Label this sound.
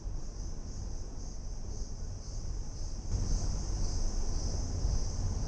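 insects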